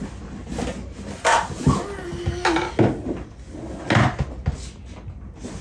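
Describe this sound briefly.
A child rummaging through a school backpack and handling a plastic document folder and papers: rustling, with a few sharp knocks and clicks.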